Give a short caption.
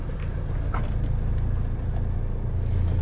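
Four-wheel-drive vehicle driving slowly on a wet, muddy track, its engine running steadily under load.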